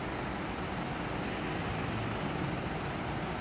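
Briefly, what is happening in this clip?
Diesel engines of Marcopolo intercity coaches running at idle, a steady engine noise.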